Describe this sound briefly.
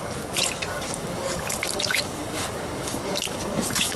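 Golden retriever puppy paddling in a steel bowl of water: faint, scattered splashes and drips of water.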